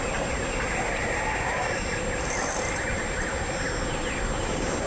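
Outdoor pond ambience: a steady low hiss with a few short, faint animal calls scattered through it.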